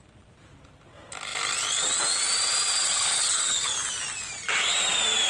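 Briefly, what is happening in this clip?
Small electric drill boring holes in coconut shell. A brief run that winds down and a few knocks.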